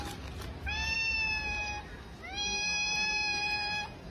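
Domestic cat meowing twice: two long, drawn-out meows of about a second and a half each, each rising briefly at the start and then held on an even pitch.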